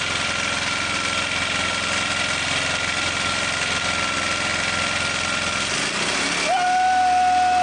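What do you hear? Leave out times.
Suffolk Super Colt single-cylinder small petrol engine running smoothly on the bench, its carburettor's low-speed screw just adjusted.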